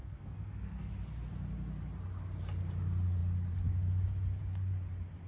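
A motor vehicle's engine running with a low, steady hum that grows louder for a couple of seconds and then fades.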